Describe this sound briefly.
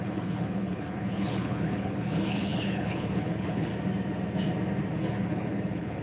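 Steady low machine drone with a few faint ticks.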